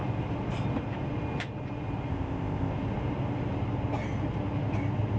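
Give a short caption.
Boeing 777-200LR's General Electric GE90-115B engine running at taxi power, heard inside the cabin beside the wing as the airliner taxis: a steady low hum with a few held tones.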